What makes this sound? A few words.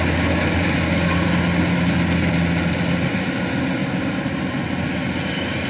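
combine harvester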